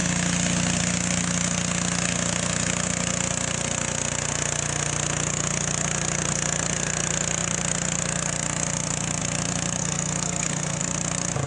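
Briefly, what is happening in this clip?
Small garden-tractor engine running steadily under load as it drags a weight sled.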